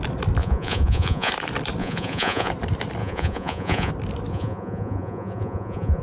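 Foil trading-card booster pack being torn open and crinkled by hand, with two louder sharp rips about one and a half and two and a half seconds in. The crackling dies away after about four seconds.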